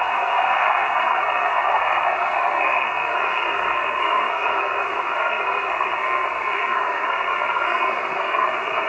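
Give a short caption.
Elecraft KX2 HF transceiver's speaker giving steady receiver static and hiss, narrowed by the sideband filter, as it is tuned across the 40-metre phone band, with few readable signals.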